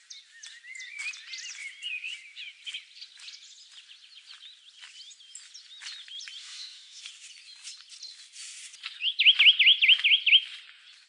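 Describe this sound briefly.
Several small songbirds singing and chirping together in woodland.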